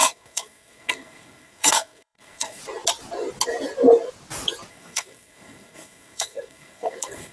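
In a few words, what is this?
computer mouse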